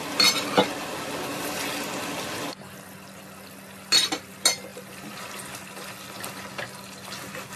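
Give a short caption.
Wooden spoon stirring chicken curry in an aluminium pot, with scattered knocks and clicks against the pot.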